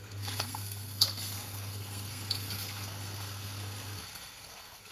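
A steady low mechanical hum starts a moment in and cuts off abruptly about four seconds in, over the faint sizzle and scrape of rice being stir-fried in a wok.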